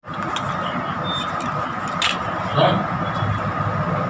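A two-piece rugged plastic phone case being handled, with one sharp click a little over two seconds in, over a steady background hum.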